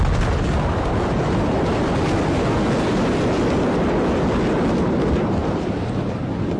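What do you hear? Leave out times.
Massive ammonium nitrate warehouse explosion heard at close range.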